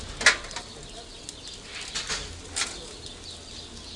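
Handling noise as a large raw doner cone on its metal spit is lifted onto a vertical rotisserie: a sharp knock about half a second in, then a few lighter clicks and scrapes, over a steady low rumble.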